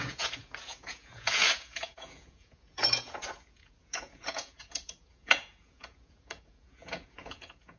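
Hands fitting a wheel onto an air compressor's axle bolt and threading on its lock nut: small metal clicks, knocks and short scrapes come one after another. A single sharp metal clank sounds about two and a half seconds in.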